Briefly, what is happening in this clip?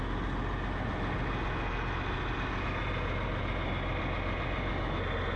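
Tractor engine running steadily at idle, with a few faint clicks over it.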